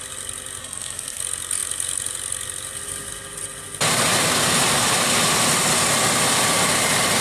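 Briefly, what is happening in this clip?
Farm machinery engines in three successive cuts: a loud engine running with a strong low hum.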